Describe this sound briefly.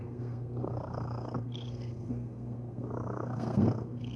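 Flame point Siamese cat purring right at the microphone.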